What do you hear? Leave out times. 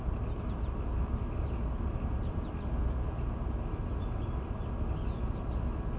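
Back-yard ambience: a steady low rumble of background noise, with many faint, short chirps from small birds scattered throughout.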